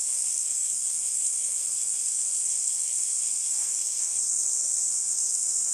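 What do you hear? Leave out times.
Steady, high-pitched chorus of singing insects.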